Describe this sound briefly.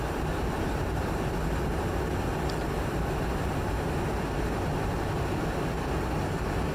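Steady airliner cabin noise inside a Boeing 717 in flight: the rumble of the tail-mounted Rolls-Royce BR715 engines and airflow over the fuselage, heaviest in the low end.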